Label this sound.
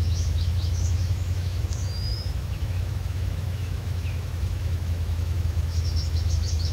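songbird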